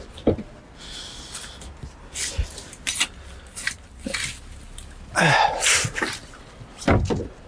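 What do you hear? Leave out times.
Garden fork turning a hot compost heap.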